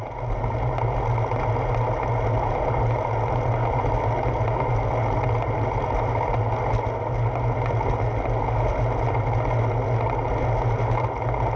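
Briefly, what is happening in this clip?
Steady, loud wind and road rumble on a handlebar-mounted camera as a bicycle rolls along a concrete path.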